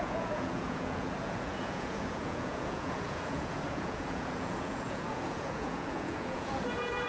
Fullmoon Nachtspaziergang Part VI
Fullmoon on Istanul. Crossing Büyükdere Caddesi. Crossing it for four minutes.